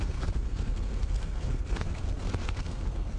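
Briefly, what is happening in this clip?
Heavy wind buffeting the microphone of a camera on a moving bicycle: a steady low rumble with scattered clicks and rattles.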